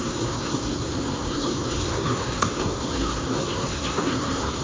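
A steady rushing hiss with a constant low hum beneath it, and one faint click a little past halfway.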